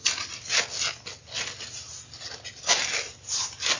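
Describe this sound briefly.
Ribbon loops of a large bow being fluffed and pulled into place by hand: an irregular crinkling rustle of glitter and striped fabric ribbon.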